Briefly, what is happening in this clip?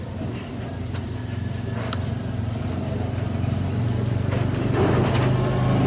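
A motor vehicle's engine running.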